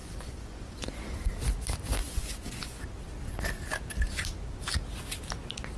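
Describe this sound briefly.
Plastic makeup containers handled close to the microphone.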